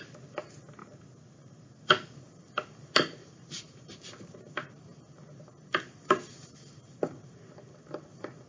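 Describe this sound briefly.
Handling noise from rolling out polymer clay with an acrylic rod roller on paper over a wooden tabletop: a dozen or more irregular sharp clicks and taps over a low steady hum.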